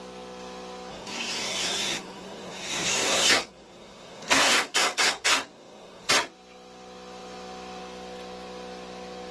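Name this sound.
drill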